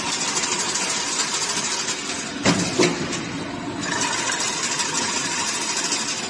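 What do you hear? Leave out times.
Automatic chain link fence machine running, bending wire into zigzag spirals and weaving them into diamond mesh.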